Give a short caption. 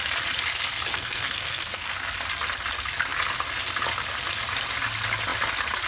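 Masala-marinated chicken pieces shallow-frying in hot oil in a pan: a steady sizzle with many small crackles of spattering oil, while the pieces are turned over with tongs.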